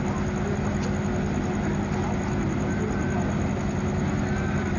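Steady low drone of a vessel's diesel engine running, with an even hum.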